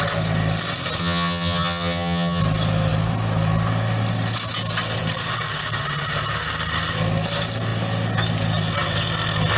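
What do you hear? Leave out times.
Diesel engine of a JCB 8035 ZTS mini excavator running steadily at working revs, driving a hydraulic flail mulcher that shreds grass and small saplings. A high shredding hiss swells and fades over the steady engine note as the head bites into the growth.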